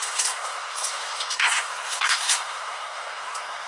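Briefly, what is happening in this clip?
Hand tools and metal engine parts clinking, clicking and knocking as the upper timing-chain cover is unbolted from an Audi 1.8 TFSI engine.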